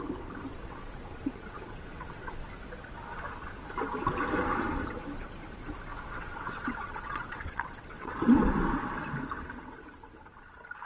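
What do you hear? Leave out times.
Muffled pool water sloshing and gurgling, heard from a GoPro Hero3+ held just below the water's surface.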